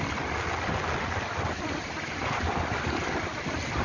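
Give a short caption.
Blue Ford farm tractor's engine running in the shallows, mixed with waves washing in and wind buffeting the microphone.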